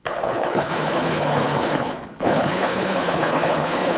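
Countertop blender motor switching on and running steadily, blending a liquid batter. It cuts out briefly about two seconds in and starts again.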